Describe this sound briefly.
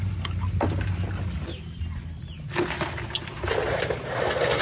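Knocks and scraping from corrugated roofing sheets being handled in a shallow water tank.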